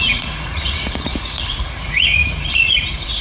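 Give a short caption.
Wild birds singing: many short chirps and trills overlapping, with a low rumble underneath.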